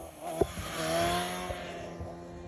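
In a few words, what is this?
motorcycle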